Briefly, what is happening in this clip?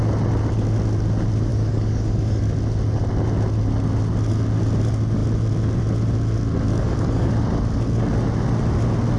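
Motorcycle engine running at a steady cruise, with a constant low hum and wind noise rushing over the microphone.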